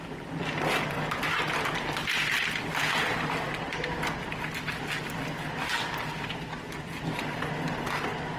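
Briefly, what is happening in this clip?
Plastic bag of raw chicken thighs crinkling and rustling as it is cut open with kitchen scissors and the thighs are pulled out, with scattered snips and clicks. A faint low steady hum sits underneath.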